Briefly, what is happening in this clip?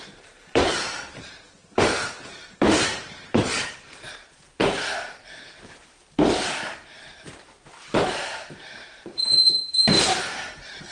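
Someone exercising hard.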